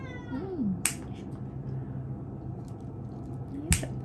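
Two sharp snips of pet nail clippers cutting a cat's thick claws, one about a second in and one near the end. A cat's meow trails off at the very start.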